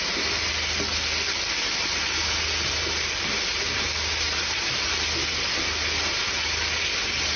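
Chopped chilli paste sizzling steadily in hot oil in a frying pan as it is stirred with a spatula.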